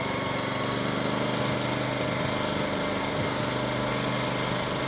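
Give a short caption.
Toro Greensmaster 1600 walk-behind greens reel mower with its petrol engine running steadily, heard as a sound-level comparison.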